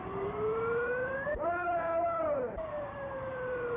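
A siren-like wail: one pitch rising for about a second and a half, wavering at its peak for about a second, then falling slowly.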